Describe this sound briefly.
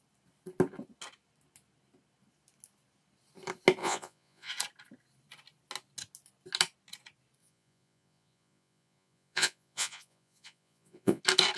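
Lego plastic parts clicking and tapping as minifigures are pressed together and set down on a hard tabletop, in scattered irregular clicks with short pauses between them.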